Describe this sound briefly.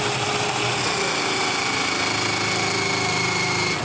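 Tefal Powelix Activflow Expert 1500 W hand blender motor running on its slow setting, driving the grater disc of its food processor attachment while a carrot is pushed through and grated.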